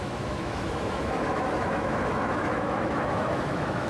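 Turbofan jet noise from Red Arrows BAE Hawk T1 jets flying past in formation: a broad rush that builds over the first two seconds and eases slightly near the end.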